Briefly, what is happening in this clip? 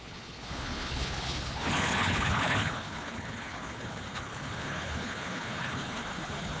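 Outdoor field sound, a steady hiss without speech.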